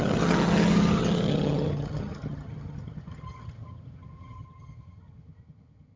Jerry Honda 125 Ride Past
The sound of a Honda 125cc motorcycle riding past at around 20 mph
bike, engine, honda, motor, motorbike, motorcycle, rev, ride